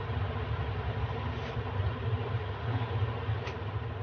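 Electric fan running: a steady low hum with an even whoosh, and two faint clicks about two seconds apart.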